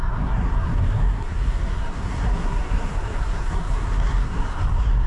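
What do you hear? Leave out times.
Car driving along a highway: a steady low rumble of engine and tyres.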